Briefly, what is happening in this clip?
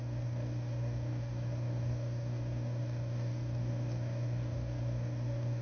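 A steady low hum with a buzzing edge, like a small motor or electrical equipment running, unchanging in level and pitch throughout.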